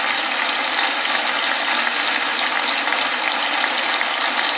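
Large audience applauding steadily: a dense, even clatter of many hands clapping.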